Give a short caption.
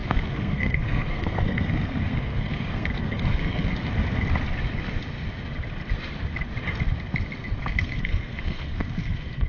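Mountain bike riding fast down a dirt trail: tyres rumbling over the dirt and the bike rattling, with wind on the microphone. It gets louder as the bike picks up speed.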